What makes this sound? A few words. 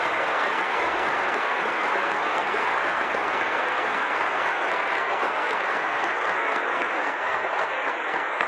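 audience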